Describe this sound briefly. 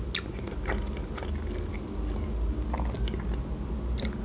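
Close-miked, moist mouth sounds of chewing cooked mackerel, with small scattered clicks as the fish is picked apart with the fingers and eaten.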